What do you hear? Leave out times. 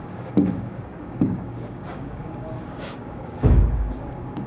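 Three soft knocks over a faint steady room hum.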